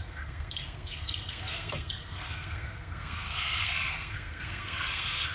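White-winged choughs foraging, giving faint, harsh hissing rasps, two of them about a second long in the second half. Earlier there is a quick run of short high chirps, and a single sharp click about one and a half seconds in.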